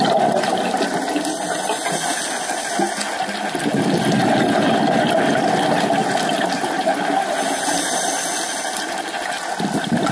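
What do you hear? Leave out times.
Underwater scuba breathing through a regulator: a short hiss on each inhale.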